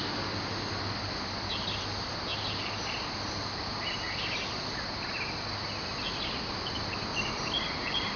埔里鎮桃米里, Taiwan - In the parking lot
Birds singing, Chicken sounds, Dogs barking
Zoom H2n MS+XY
Puli Township, 桃米巷33-1號